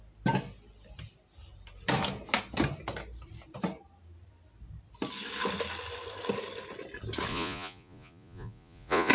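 Soup broth splashing as it is poured from one pot into an aluminium pot, a steady pour lasting about three seconds. Before it comes a run of metal clanks and knocks from the pots, and there is another short clatter near the end.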